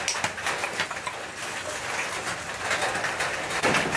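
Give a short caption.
Lumps of charcoal clattering as they are handled and stacked, over a wood fire crackling, with a steady stream of small clicks and crackles. Birds call in the background.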